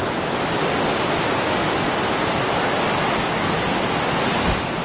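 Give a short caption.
Ocean surf washing steadily onto the beach.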